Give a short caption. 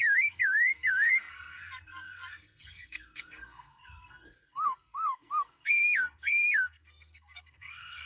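Black-throated laughingthrush singing: loud, clear whistled phrases with pauses between, some long and level, some quick notes sliding up and down.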